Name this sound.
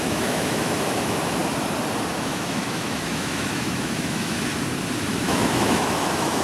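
ocean waves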